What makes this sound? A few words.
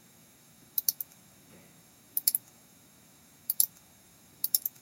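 computer mouse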